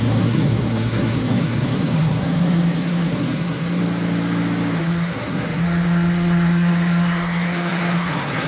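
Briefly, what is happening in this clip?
Turbocharged Honda S2000 four-cylinder engine, swapped into a CRX and still un-tuned, idling steadily through its loud exhaust.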